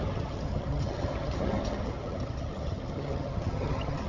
Subway T Mariatorget, West entrance. Walking around in the ticket hall.